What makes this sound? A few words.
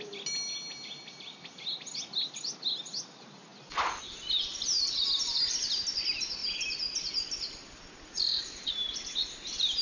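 bird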